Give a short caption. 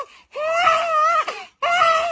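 A man crying like a baby in a high, wavering voice: a string of drawn-out wails.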